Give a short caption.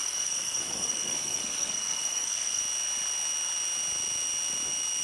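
Thunder Tiger Raptor E550 electric RC helicopter heard from its own onboard camera: a steady, loud, high-pitched whine from the brushless motor and drivetrain, held at constant speed. Now and then a brief low rumble of rotor wash and wind hits the microphone.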